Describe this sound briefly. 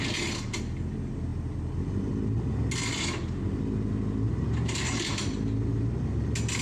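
An engine running at a steady low idle, with about six short bursts of metallic rattling and clinking over it.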